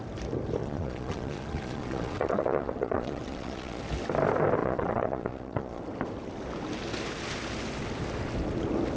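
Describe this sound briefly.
Outdoor ambience of a distant fireworks display in a lull between bursts.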